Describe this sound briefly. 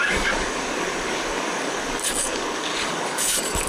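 Steady rush of stream water.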